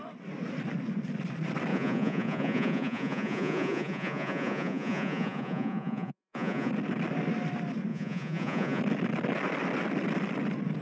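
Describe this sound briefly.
Film fight-scene soundtrack.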